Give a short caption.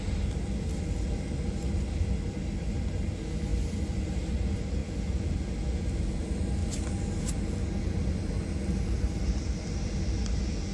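Airliner cabin noise while taxiing: a steady low rumble of the engines at taxi power and the wheels rolling on the taxiway.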